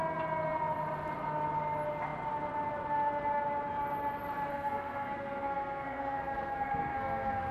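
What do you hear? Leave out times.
Fire engine siren on FDNY Engine 10, winding down in one long, slow fall in pitch.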